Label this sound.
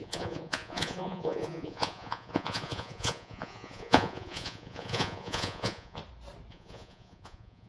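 plastic bag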